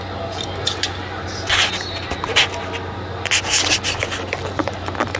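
Light rustling and irregular small clicks of small objects being handled in the hand at a workbench, thicker toward the second half, over a low steady hum.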